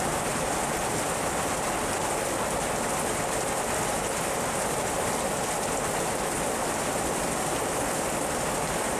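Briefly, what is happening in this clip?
Steady rain falling on tree leaves and garden plants, an even hiss with no let-up.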